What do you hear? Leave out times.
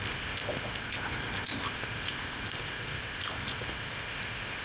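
A quiet room with scattered faint clicks and mouth noises as whiskey is sipped and tasted.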